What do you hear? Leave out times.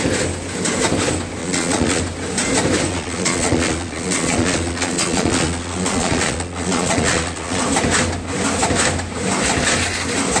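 Weigher-fed vertical pouch packing machine running, cycling with regular clacks over a steady hum as it forms, fills and seals pouches one after another.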